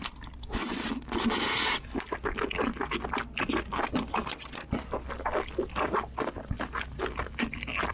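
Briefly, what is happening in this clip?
Close-miked mukbang eating: wet slurping of wide glass noodles in sticky spicy sauce and chewing with many small smacks and clicks. A few longer, louder slurps stand out.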